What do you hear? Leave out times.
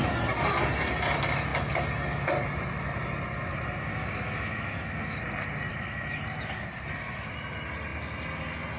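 Claas Axion 850 tractor's six-cylinder diesel engine working steadily under load as it pulls a chisel plough through stubble.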